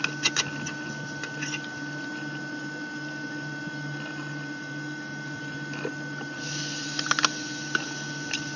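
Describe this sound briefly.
A metal spoon clinking and scraping in a metal pan of rice and chicken as it is stirred, in scattered sharp clicks over a steady hum.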